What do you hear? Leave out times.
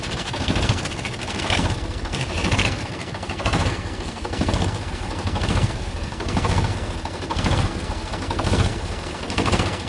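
Diesel tractor engine idling.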